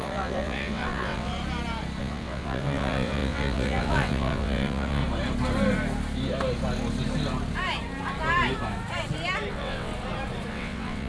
Yongle St., Changhua City - Walking in the market
Walking in the traditional market
18 March, ~09:00